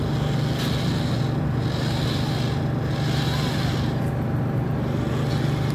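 An idling engine with a steady low hum. Three short, soft hissing swells come between about a half and three and a half seconds in.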